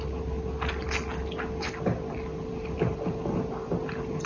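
Close-miked chewing of a mouthful of fried instant noodles with egg (Indomie Mi Goreng): soft, irregular wet mouth clicks and smacks, with a faint steady hum underneath.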